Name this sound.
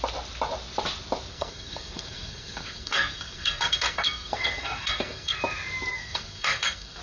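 utensils on bowl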